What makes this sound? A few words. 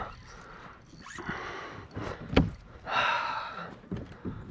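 kayak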